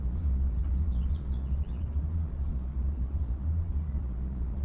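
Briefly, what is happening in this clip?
A steady low rumble.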